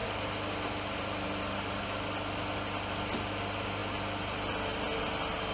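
New Holland skid steer's engine running at a steady speed, with an even, unchanging pitch.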